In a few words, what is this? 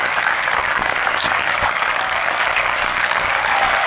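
applause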